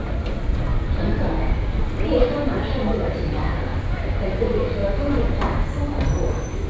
Huangpu District, Shanghai - Line2 (Shanghai Metro)
Line2 (Shanghai Metro), from East Nanjing Road station to Dongchang Road station, Binaural recording, Zoom H6+ Soundman OKM II